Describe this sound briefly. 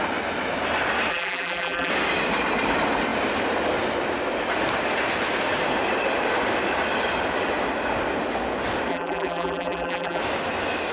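Double-stack container train cars rolling past.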